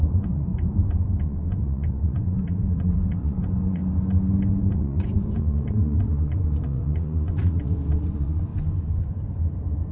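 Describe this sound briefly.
In-cabin sound of a BMW X3 xDrive30d (G01) on the move: a steady low rumble of its 3.0-litre inline-six diesel and the tyres.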